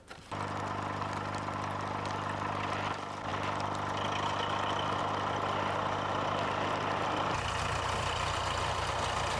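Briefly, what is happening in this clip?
Tractor engine running steadily with a snowplough blade pushing snow.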